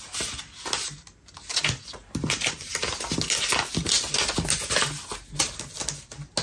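Paper banknotes rustling, crinkling and snapping as they are handled, sorted and counted by hand: a string of short, crisp, irregular crackles. The notes are prop money.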